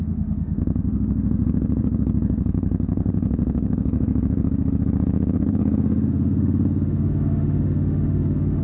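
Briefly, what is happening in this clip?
Triumph Scrambler 1200 XC's 1200 cc parallel-twin engine running under way, its note rising and falling with the throttle.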